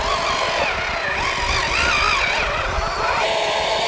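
Small motors of radio-controlled model vehicles whining, several pitches gliding up and down together as the models speed up and slow down.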